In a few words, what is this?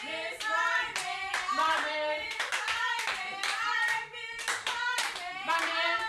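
hand clapping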